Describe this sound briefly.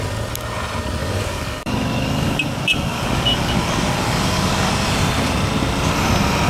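Yamaha Super Ténéré motorcycle engine, a parallel twin, heard from the rider's seat. It runs steadily at low speed.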